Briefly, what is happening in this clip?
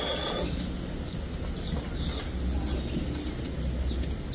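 Rural outdoor ambience: a steady high-pitched insect drone with many short, quick bird chirps throughout.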